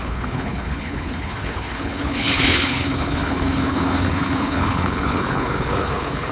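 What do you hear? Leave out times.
Red London buses running and moving along a busy road in passing traffic, their engines rumbling.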